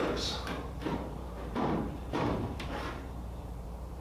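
Sheet metal knocking and clunking as a stainless steel firewall is shifted against aluminium fuselage sides to line up cleco holes: a few sharp knocks, the two loudest about half a second apart near the middle, each ringing briefly.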